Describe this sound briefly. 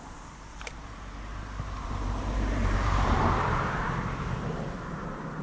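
A vehicle passing at a distance.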